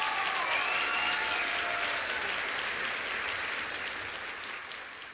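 A crowd applauding, with a few cheering voices over the clapping at first; the applause fades away near the end.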